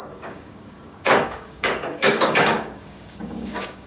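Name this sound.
angle grinder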